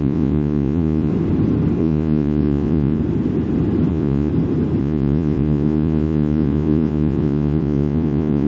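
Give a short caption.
Jet airliner cabin noise in the climb after takeoff: a steady low roar of the engines and airflow, heard from a window seat.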